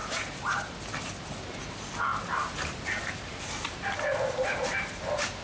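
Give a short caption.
Chihuahua puppies yapping and yipping in short high-pitched bursts as they play-fight, in several clusters with brief pauses between.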